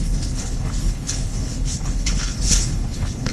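Paper and cardboard packaging rustling and scuffing several times as a small product box is unwrapped by hand, over a steady low hum.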